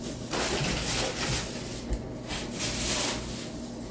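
A plastic shopping bag rustling as items are handled and pulled out of it, in a few short spells with a faint knock or two.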